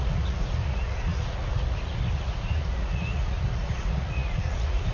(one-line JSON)
{"title": "Tempelhofer Feld, Berlin, Deutschland - summer evening ambience", "date": "2019-08-05 19:55:00", "description": "early summer evening, a group of starlings in the distance\n(Sony PCM D50, DPA4060)", "latitude": "52.48", "longitude": "13.40", "altitude": "42", "timezone": "Europe/Berlin"}